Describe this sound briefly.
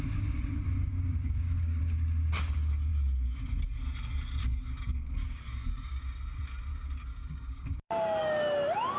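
A vehicle's low, steady rumble.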